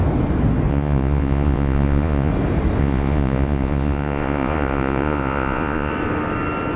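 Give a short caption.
Airbus jet airliner taking off at full thrust: a steady engine rush with whining tones that slowly fall in pitch as it climbs away.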